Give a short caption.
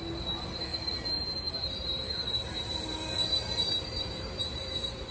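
Bilevel passenger cars of an Amtrak Pacific Surfliner train rolling past, their running gear squealing in a thin, steady high tone over the rumble of steel wheels on rail.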